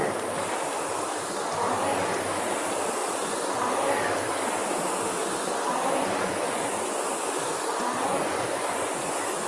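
Concept2 rowing machines' fan flywheels whirring as three rowers pull at about 28 strokes per minute, the whoosh swelling with each stroke roughly every two seconds.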